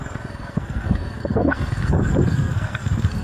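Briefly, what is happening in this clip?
Honda Pridor 100 motorcycle's small single-cylinder four-stroke engine running while the bike is ridden slowly.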